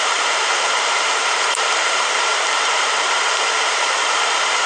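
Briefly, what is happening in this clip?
Light metallic clicks and clinks of a bolt being handled and turned by hand in the freshly tapped holes of a machined aluminum adapter.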